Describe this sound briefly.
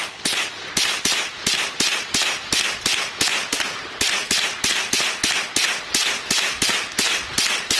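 Ruger 10/22 .22 LR semi-automatic rifle with a muzzle brake, fired rapidly.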